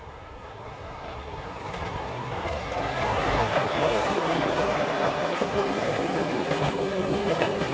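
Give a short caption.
Express passenger train hauled by a Croatian Railways class 1142 electric locomotive approaching and passing at speed.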